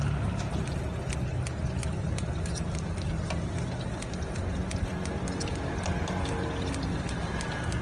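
Scissors snipping through fried tofu and ketupat rice cake, a string of short, irregular metallic clicks, over a steady low rumble.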